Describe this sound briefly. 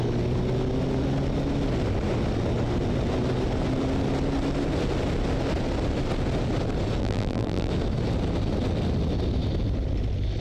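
Honda CBR900RR inline-four motorcycle engine heard from the rider's helmet camera.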